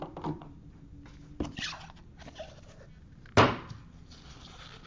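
A trading-card box and a stack of cards being handled and set down on a hard case, with a few light knocks and rustles and one louder thump about three seconds in.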